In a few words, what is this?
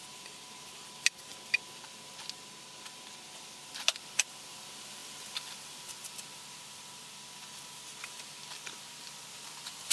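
circular saw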